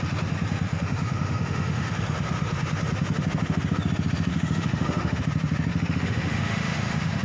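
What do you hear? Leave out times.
Small motorcycle and scooter engines running at low speed as they ride through shallow floodwater, a steady engine sound throughout.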